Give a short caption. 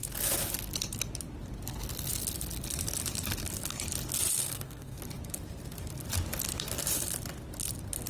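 Knife blade cutting through scored bar soap, small soap cubes breaking off with crisp, crunchy crackling in irregular bursts.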